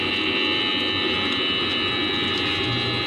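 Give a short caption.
Small electric motor and fan of a homemade model vacuum cleaner running steadily, a high whine over an even hiss, as it sucks up bits of paper.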